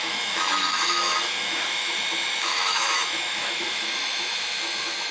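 Handheld rotary tool running at high speed with a steady whine, its bit grinding against the work in two louder stretches, about half a second in and again near three seconds.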